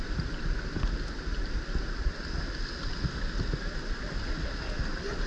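Water lapping and sloshing against a jangada sailing raft under way, with wind on the microphone.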